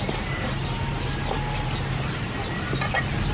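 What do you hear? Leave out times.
Cleaver chopping a chili on a wooden cutting board.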